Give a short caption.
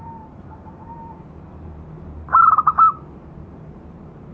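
Zebra dove (perkutut) cooing its lure call.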